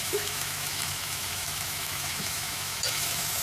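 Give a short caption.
Kimchi and diced meat sizzling as they fry in oil in a frying pan, stirred with wooden chopsticks, with a few sharp clicks of the utensil against the pan.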